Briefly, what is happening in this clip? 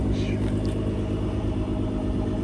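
2014 Nissan GTR's twin-turbo 3.8-litre V6 idling steadily through an aftermarket exhaust, with a couple of light clicks.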